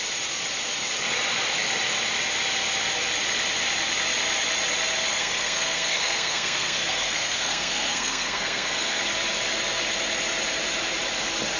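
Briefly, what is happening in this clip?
Band sawmill running, its band blade cutting lengthwise through a teak beam as the carriage carries it past, with a steady hissing rasp.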